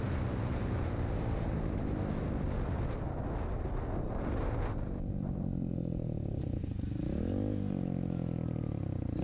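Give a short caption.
Coolster 125cc pit bike's single-cylinder four-stroke engine accelerating hard.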